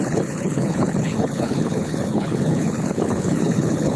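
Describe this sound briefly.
Boat engine running steadily while the boat moves through the sea, with wind buffeting the microphone and water rushing past the hull.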